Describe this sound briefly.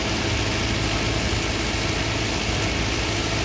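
An engine running steadily, with a low hum under a broad, even noise.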